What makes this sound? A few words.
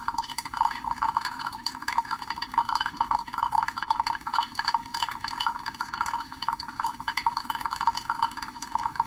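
water pouring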